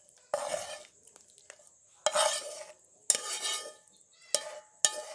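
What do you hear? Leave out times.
Serving spoon scraping and knocking against the cooking pan in about seven short strokes while cooked vegetables are ladled out to be served.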